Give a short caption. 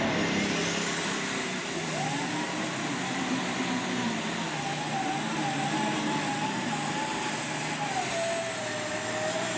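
International Harvester hot farm pulling tractor's diesel engine running at full throttle under heavy load while it drags the sled.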